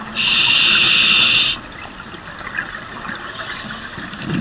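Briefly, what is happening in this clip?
Scuba diver breathing through a regulator underwater.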